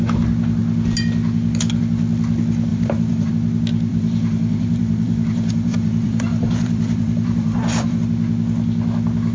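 A steady low electrical hum of several even tones, with a few faint ticks scattered through it. Near the end a brief rasp as a watercolour brush touches the paper.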